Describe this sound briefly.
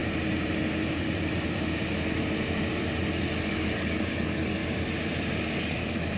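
Crawler-type rice combine harvester running steadily while it cuts and threshes rice: an even, unbroken engine-and-machinery drone with a strong low hum and a steady higher tone over it.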